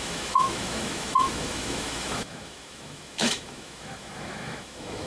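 Canon DSLR beeping three times in quick succession as touchscreen menu settings are tapped, then one sharp mechanical clack as the camera switches into live view and its reflex mirror flips up.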